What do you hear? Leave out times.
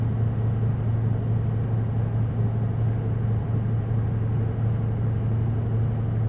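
Miyako MAW-12QS 12 kg washing machine spinning a load of clothes: the motor and drum give a steady low hum with a spinning rush above it, unchanging throughout.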